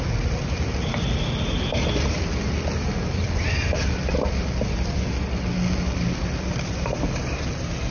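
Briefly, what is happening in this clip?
Wooden spatula scraping and knocking against a clay cooking pot as cooked brinjal curry is scooped out.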